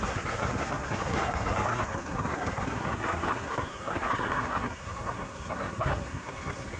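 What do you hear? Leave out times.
Wind buffeting the microphone of a phone carried in a moving vehicle, a steady rushing rumble that flutters in strength, with no engine note standing out.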